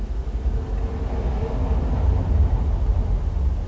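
Low, steady background rumble with a faint hiss: room tone, with no distinct event.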